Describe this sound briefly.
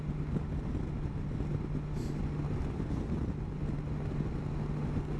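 BMW S1000 XR's inline-four engine running at a steady cruising speed, holding one even note, under wind and road noise.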